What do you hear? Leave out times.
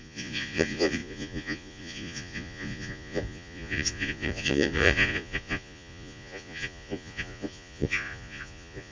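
Underwater noise picked up by a camera in its waterproof housing: scattered sharp clicks and knocks from the diver's gear and handling.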